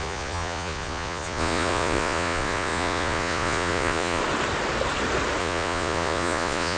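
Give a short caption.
Shallow, rocky creek water running, a steady rush of flowing water.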